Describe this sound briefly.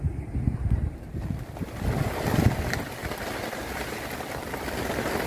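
Steady rain hissing down on muddy ground, heard from under a tarp canopy.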